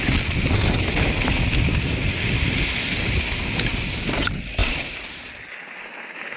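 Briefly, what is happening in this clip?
Mountain bike rolling fast down a dry, loose dirt trail: a steady rush of tyre and ride noise with a few sharp knocks as the bike hits bumps.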